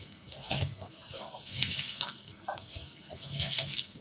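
A hand mixing chopped raw potato, onion and green chili in a stainless steel bowl: a wet, squishy rustling of vegetable pieces that comes and goes irregularly as the hand works them.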